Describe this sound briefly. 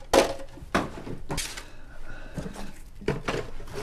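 Party rubbish being gathered up by hand: irregular rustling and crinkling of paper and plastic, with light clatter of plastic cups.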